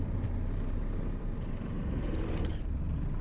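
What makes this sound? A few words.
boat engine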